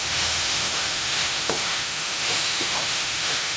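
Fried chicken pieces and chopped vegetables sizzling in a hot pan as a metal spatula stirs them, with a steady hiss and a few sharp knocks of the spatula against the pan.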